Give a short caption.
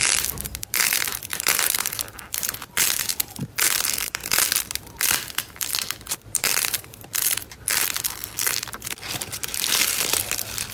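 Hands squeezing and kneading slime: a long run of wet squelches, crackling pops and sticky tearing sounds, irregularly spaced, louder in a few clusters of squeezes.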